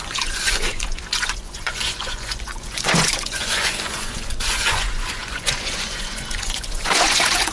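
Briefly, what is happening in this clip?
Wet digging in a privy pit: water and muck pouring, dripping and sloshing, with irregular sharp knocks and scrapes as old bottles are worked out of the fill.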